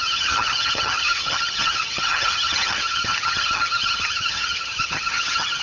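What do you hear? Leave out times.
Spinning reel cranked steadily to retrieve the line, a continuous whirring of the reel's gears with faint ticks running through it.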